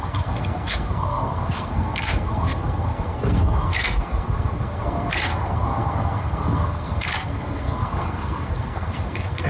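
Camera shutter firing single frames, about seven separate clicks spaced one to two seconds apart, with a dull thump about three seconds in.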